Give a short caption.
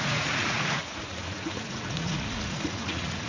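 Wok of freshwater mussels (kijing) and fresh greens sizzling steadily over a wood fire.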